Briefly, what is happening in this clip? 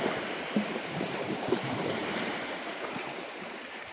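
Small waves lapping and washing at the shore.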